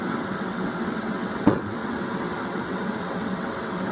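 Steady mechanical rush in the background, with a single thump about one and a half seconds in as the diesel heater's cast aluminium heat-exchanger housing is set down on the cloth-covered bench.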